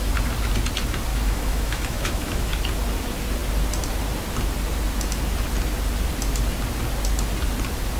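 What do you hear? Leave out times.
Typing on a computer keyboard.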